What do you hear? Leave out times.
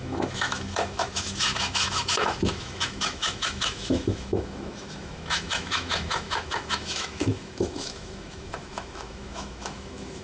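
Foam ink blending tool dabbed on an ink pad and along the edges of a paper cutout.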